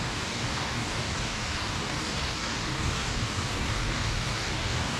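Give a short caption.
Steady rain falling, an even hiss of many drops with no break or change.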